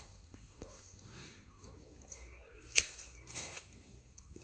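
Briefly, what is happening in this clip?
Hand pruning shears snipping twigs and leaves off a small tree.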